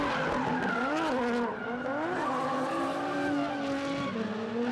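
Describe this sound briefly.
Two drift cars sliding in tandem, engines revving hard with pitch rising and falling as the drivers work the throttle, over steady tyre screech.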